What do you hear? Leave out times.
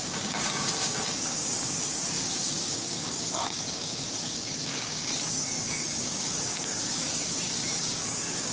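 A steady, high-pitched insect chorus drones on without a break.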